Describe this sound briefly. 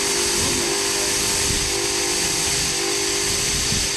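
Fog machine running and pushing out fog with a steady, loud hiss.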